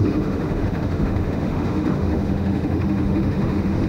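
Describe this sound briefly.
Boat's outboard motor running steadily at low speed, a low even hum, with a few faint knocks.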